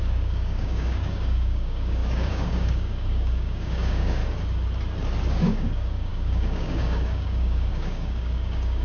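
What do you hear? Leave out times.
Steady low rumble aboard a sailing catamaran at anchor.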